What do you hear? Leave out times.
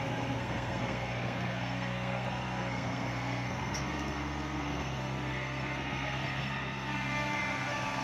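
S160 excavator's diesel engine running under working load while it digs mud, its several steady tones shifting in pitch as the machine works.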